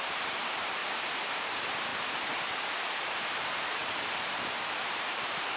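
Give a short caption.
River rapids rushing steadily over rocks.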